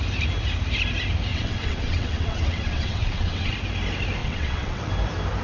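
Birds chirping a few times over a steady low outdoor rumble.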